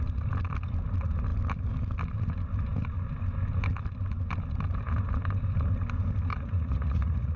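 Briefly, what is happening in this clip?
Mountain bike riding over cobbles and a rocky dirt road, heard from a camera on the handlebars: a steady low rumble of wind and road vibration with frequent short clicks and rattles from the bike and its tyres on loose stones.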